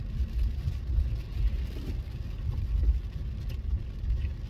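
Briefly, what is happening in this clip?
Low, gusty rumble of wind buffeting the microphone, rising and falling irregularly, with a faint hiss above it.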